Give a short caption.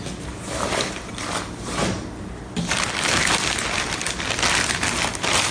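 Child's plastic craft scissors cutting a pipe cleaner.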